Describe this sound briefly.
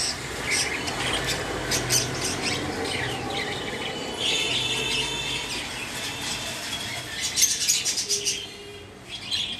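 A flock of caged budgerigars chirping and chattering.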